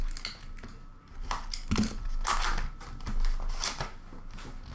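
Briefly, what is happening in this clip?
Hockey card packs being torn open by hand: the wrappers tear and crinkle in irregular bursts, with cards rustling and clicking as they are handled.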